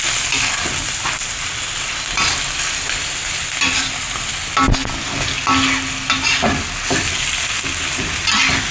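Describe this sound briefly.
Oyster mushrooms and egg sizzling in oil in a wok while a spoon stirs them.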